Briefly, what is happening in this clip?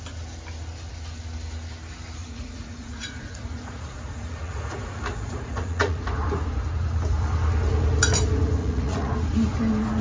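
Sauce with vegetables simmering in a frying pan on a gas stove, with a few sharp clicks of metal tongs as blocks of noodles are lifted from a plate into the pan.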